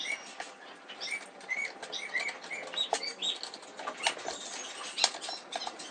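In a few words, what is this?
parts handling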